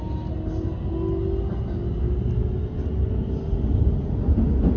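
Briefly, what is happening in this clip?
Electric train running, heard from on board: a steady low rumble with the motor whine slowly rising in pitch as it gathers speed.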